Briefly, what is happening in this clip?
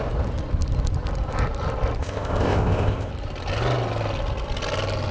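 Formula Offroad unlimited-class buggy's engine revving hard while climbing, its pitch rising and falling again and again as the throttle is worked.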